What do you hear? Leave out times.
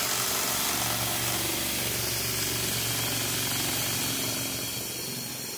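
Cordless drill with a half-inch bit boring through the wall of an old drinks fridge, the motor running steadily under load.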